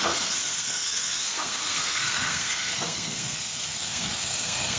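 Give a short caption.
16A class Garratt steam locomotive in steam, hissing steadily from its cylinders and running gear.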